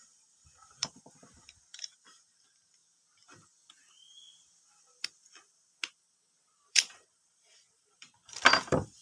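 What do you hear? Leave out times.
An angle grinder armature, with its bearing plate on, is knocked against a tool handle. There are scattered light knocks and clatter first.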